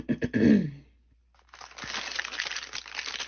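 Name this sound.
plastic bag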